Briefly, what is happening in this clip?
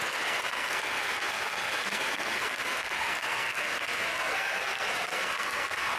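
A large theatre audience applauding steadily for a long stretch.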